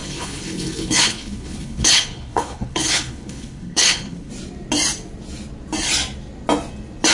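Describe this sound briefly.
Hot ghee poured into roasting wheat flour sizzles in an iron kadhai.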